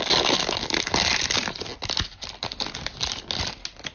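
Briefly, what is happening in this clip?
Foil trading-card pack of Panini Select basketball cards being torn open and crinkled by hand.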